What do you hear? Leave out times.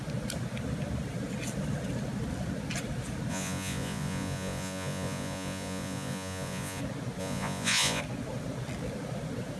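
Canon EOS Rebel XS DSLR being handled, with a few faint button clicks.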